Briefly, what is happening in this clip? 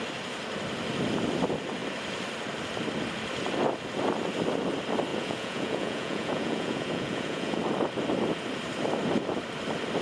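Diesel engine of an International 4200 crane truck running steadily, driving the hydraulic crane as the boom is raised and swung. Wind gusts on the microphone.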